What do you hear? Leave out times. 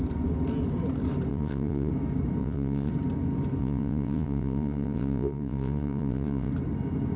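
Pilatus PC-12's single turboprop engine and propeller running steadily at taxi power, heard inside the cabin as an even, unchanging drone.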